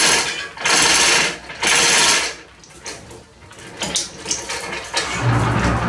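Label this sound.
chain hoist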